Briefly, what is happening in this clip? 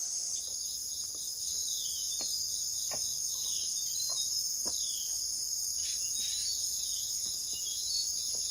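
Steady high-pitched drone of forest insects.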